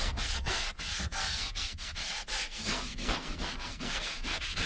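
Hand scrubbing of a wooden wall inside a boat's V-berth, quick back-and-forth rubbing strokes at about five a second, to clean marks off wood that has been damp.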